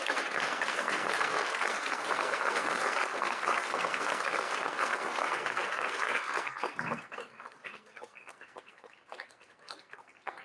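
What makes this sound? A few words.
applause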